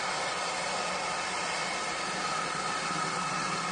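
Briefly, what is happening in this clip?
Railway locomotive running steadily.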